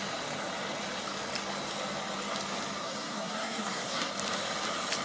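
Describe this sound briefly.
Steady mechanical hum of workshop machinery.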